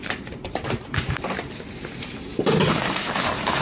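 Padded paper mailer envelopes being handled and opened: small paper taps and clicks, then a louder crinkling rustle starting about two-thirds of the way through.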